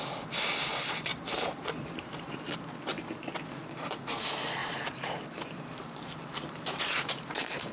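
Close-up eating sounds of rice and kimchi: wet chewing and mouth clicks with crunching of firm salted napa cabbage, busiest about half a second in and again near the end as another bite goes in.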